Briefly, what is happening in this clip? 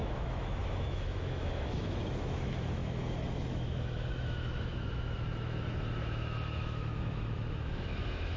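A vehicle driving along a road: a steady low engine drone with road noise, and faint whines that slowly rise and fall in pitch as speed changes.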